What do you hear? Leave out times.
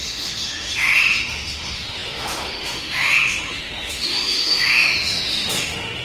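Many birds chirping and twittering at once.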